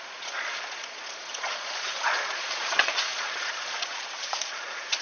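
Tsunami seawater flowing fast down a street: a steady rush with splashes and gurgles, and a sharp knock about three seconds in.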